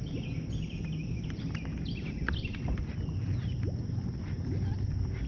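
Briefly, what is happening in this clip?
Outdoor lakeside ambience: a steady low rumble under birds chirping, with a thin, steady high-pitched hum throughout and a few faint ticks.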